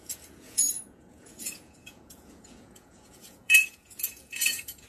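Metal hand tools clinking against each other: a handful of short, sharp clinks, the loudest about three and a half seconds in.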